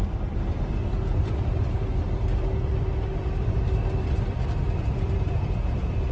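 Mack Titan semi-truck's diesel engine and road noise heard from inside the cab while cruising at highway speed: a steady low rumble with a faint steady whine above it.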